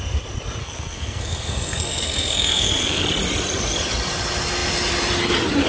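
Electric RC scale crawler truck's motor and gears whining as it drives along the trail, the high whine rising and falling in pitch and growing louder as the truck comes close. Wind rumbles on the microphone.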